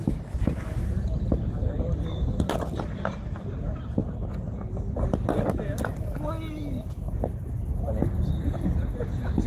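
Cricket balls being struck by bats at net practice: about a dozen sharp, irregular cracks, the two loudest about two and a half and five and a half seconds in.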